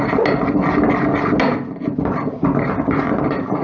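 Wooden pestle pounding and grinding a clove in a ceramic mortar: a continuous run of knocks and gritty scraping that stops at the end.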